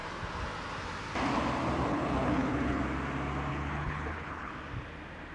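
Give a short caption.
Roadside traffic noise.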